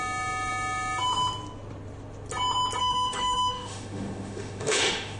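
Vessel-sealing (LigaSure-type) electrosurgical generator sounding its steady activation tone while the handpiece seals. About a second in the tone changes pitch, then a quick run of about five beeps signals the end of the sealing cycle. A sharp knock near the end comes from the handpiece being handled.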